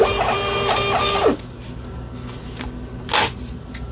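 Desktop thermal shipping-label printer printing a label: a stepped mechanical whir of its feed motor lasting about a second and a half. About three and a half seconds in comes one brief sharp noise.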